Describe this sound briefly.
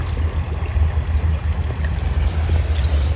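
Shallow creek water running and trickling over a gravel bed, an even wash with a steady low rumble beneath it.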